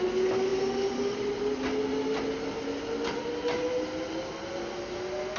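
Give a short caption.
Kounan Railway 7000-series electric train (ex-Tokyu 7000) pulling away from a station. Its traction motors whine steadily upward in pitch as it accelerates. The wheels clack sharply over rail joints several times.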